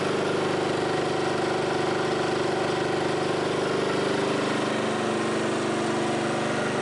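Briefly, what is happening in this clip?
Gasoline portable generator engine running steadily under an electric heater load.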